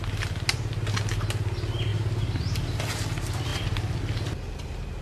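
A motor engine hums steadily, dropping a little lower near the end, under the crackle and snap of leaves and twigs as star apples are pulled from the branches. A few short high chirps come through now and then.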